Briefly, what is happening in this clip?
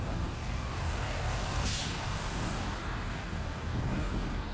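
Diesel engines of a garbage truck and a city bus running close by, a steady low rumble.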